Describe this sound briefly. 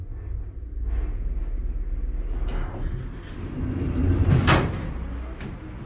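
Hydraulic elevator running with a low steady hum as the car comes in.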